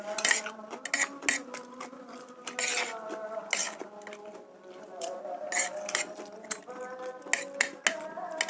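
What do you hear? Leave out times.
A metal spoon and fork clicking and scraping on a plastic plate while rice is scooped up and eaten, with many short irregular clinks.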